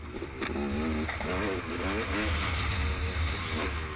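Engine of an off-road trail-riding vehicle, its pitch rising and falling quickly as the throttle is worked, over a steady low rumble.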